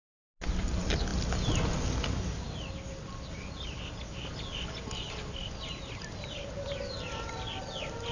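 Just after a brief dropout, a loud sound sets in and fades away over about two seconds. Then birds chirp faintly, a long run of quick falling chirps.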